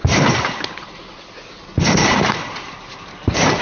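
Acon garden trampoline bed and springs taking three bounces, about a second and a half apart. Each bounce is a sharp thud followed by a short noisy tail.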